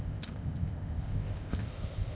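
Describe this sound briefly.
Steady low rumble of a car creeping along in slow traffic, heard from inside the cabin.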